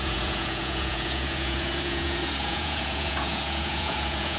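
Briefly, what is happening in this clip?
Hitachi tracked excavator's diesel engine running steadily as the machine digs through mud, with a high thin whine that wavers up and down in pitch. A few sharp knocks stand out.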